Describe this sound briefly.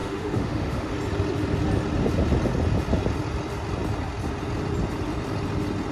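Caterpillar D6N crawler dozer's diesel engine running steadily as the dozer crawls across bare dirt on its tracks.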